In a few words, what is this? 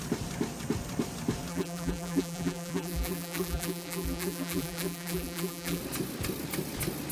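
printing machinery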